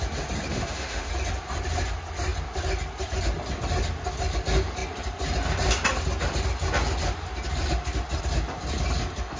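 Pickup truck engine idling steadily, a low, even running note.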